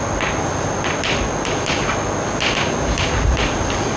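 Chalk on a blackboard while a line is drawn and words are written: a faint, irregular string of short, sharp clicks and taps.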